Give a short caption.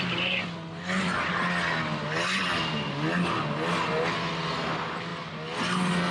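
Ski-Doo Summit snowmobile's two-stroke engine being throttled while riding through powder.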